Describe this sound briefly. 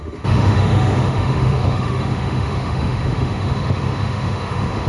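Speedboat engines running at speed: a loud, steady, low drone mixed with the rush of wind.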